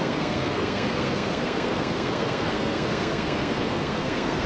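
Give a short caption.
Fast, shallow river riffle rushing and churning over stones, a steady, loud, unbroken rush of water picked up close to the surface.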